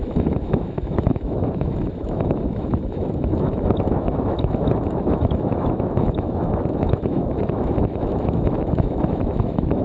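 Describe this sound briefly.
Storm wind buffeting the microphone of a handlebar-mounted action camera as a cyclocross bike is ridden through snow: a steady dense rumble with many small clicks and knocks from the bike throughout.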